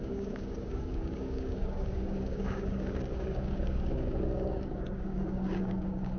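A motor engine humming steadily, a little louder around the middle of the stretch, over a low rumble of wind and movement on the microphone.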